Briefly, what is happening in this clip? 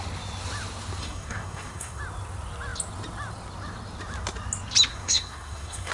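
Scattered bird chirps and whistles over a low steady hum.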